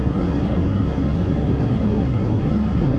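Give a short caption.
Cabin noise of an Airbus A320 climbing after takeoff, heard from a seat over the wing: the jet engines and airflow make a steady, even roar with a few constant humming tones running through it.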